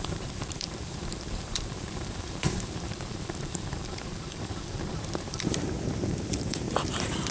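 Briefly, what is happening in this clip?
Wood campfire crackling.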